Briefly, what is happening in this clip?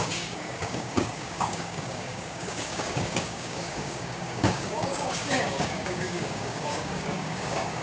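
Martial-arts training noise: irregular thuds and slaps of gloved strikes, feet and bodies on the gym mats, over a constant hubbub of voices.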